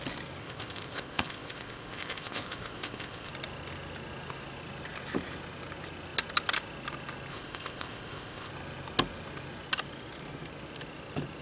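Small irregular clicks, taps and scrapes of a screwdriver and a power cord's plastic connector being handled while wires are fitted into its terminals, with a few sharper clicks between five and a half and six and a half seconds in and again just after nine, over a faint steady hum.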